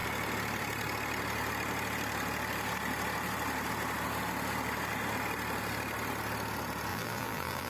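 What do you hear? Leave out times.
Massey Ferguson 241 tractor's three-cylinder diesel engine running steadily under load, driving a rotavator through wet paddy-field mud.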